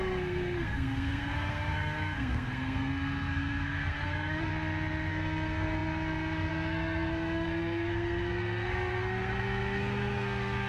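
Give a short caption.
BMW S1000RR's inline-four engine at high revs on track, heard onboard.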